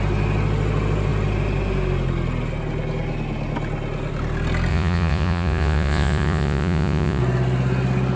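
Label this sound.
tractor engine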